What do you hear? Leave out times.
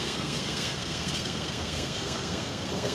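Empty container flat wagons of a long freight train rolling past steadily, wheels clattering over rail joints with a steady high whine from the wheels on the rails.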